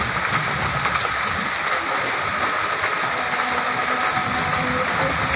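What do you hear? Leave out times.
A hailstorm with heavy rain.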